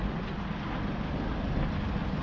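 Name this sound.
rumble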